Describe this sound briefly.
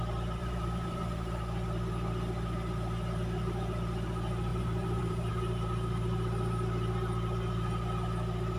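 Vehicle engine idling steadily with the air conditioning running, heard inside the cab, with a steady higher hum over the engine note.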